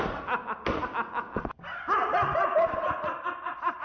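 Men laughing loudly, breaking in suddenly at the start.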